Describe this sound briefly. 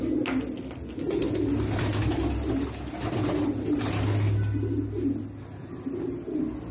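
Many domestic pigeons cooing at once, their calls overlapping continuously, with a few brief wing flaps.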